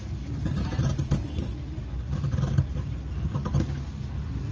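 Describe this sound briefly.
Scissors cutting through cotton blouse fabric: a scattering of short, faint snips and clicks over a steady low rumble.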